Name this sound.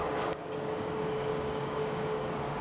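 elevator machine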